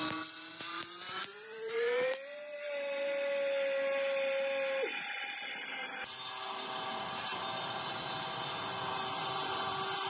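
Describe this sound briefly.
Hilti cut-off saw wet-cutting concrete pavers.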